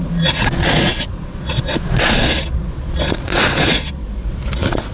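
Crinkle-cut stainless steel blade slicing down through a block of kinetic sand: a grainy crunch with each cut, several cuts about a second apart, most ending in a sharp tap as the blade meets the surface underneath.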